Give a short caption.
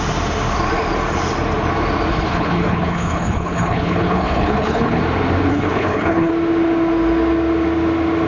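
Heavy diesel engine of a loader-mounted snowblower running under load while it throws snow, a steady loud mechanical noise.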